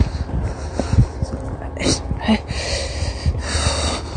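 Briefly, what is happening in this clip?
Footsteps on a dirt field track with a low rumble of wind and handling on the phone's microphone.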